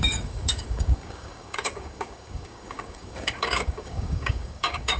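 Metallic clicking and clinking from a wrench turning the top nut of a car's front strut held in spring compressors, in irregular bunches of sharp clicks, with a few dull knocks of the strut against the cardboard.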